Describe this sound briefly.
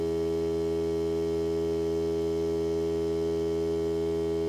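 Hart 20-volt cordless 2-gallon air compressor running, a steady drone of even pitch, as it pumps air through a hose into a car tire.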